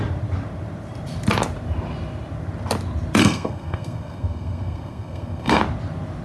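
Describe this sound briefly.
Small clicks and taps of tools, parts and test leads being handled on a workbench.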